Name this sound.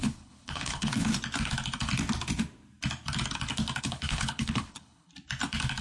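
keyboard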